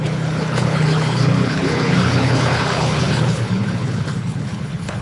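A motor vehicle's engine running, growing louder over the first few seconds and then fading.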